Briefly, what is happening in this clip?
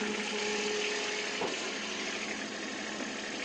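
Kubota RTV X1100C's 0.9-litre three-cylinder diesel idling steadily.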